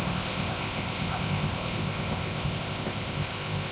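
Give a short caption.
Steady drone of the electric blower keeping an inflatable bounce house inflated.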